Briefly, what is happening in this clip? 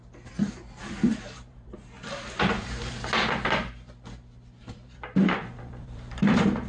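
Wooden knocks and clatter of a plywood and timber folding table frame being folded up, its hinged sides swinging shut against each other. There are several separate knocks.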